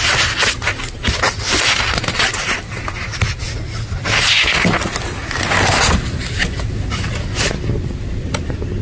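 Page of a spiral-bound book of stiff card pages being turned by hand: a run of rustling and scraping with several sharp clicks, loudest about four seconds in.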